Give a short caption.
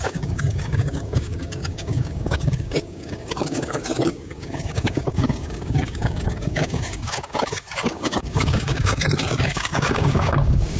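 Birch plywood strips and panels being handled, laid down and pressed together on a cutting mat: scattered light taps, clicks and scrapes of wood.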